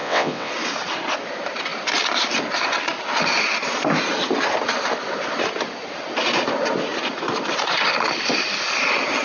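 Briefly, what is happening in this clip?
Paper pages of a coloring book being turned by hand, with scattered rustling and soft crackling of the paper.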